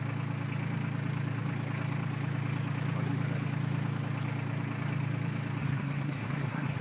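Boat engine running steadily, a constant low hum with an even hiss over it.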